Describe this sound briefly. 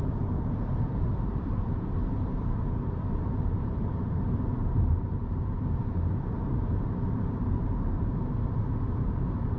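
Battery-electric Mini Cooper SE on the move: a steady low rumble of tyres and road.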